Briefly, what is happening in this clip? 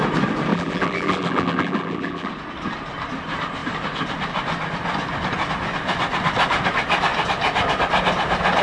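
Archive 1950s recording of a steam train on the move, its wheels clicking rhythmically over rail joints.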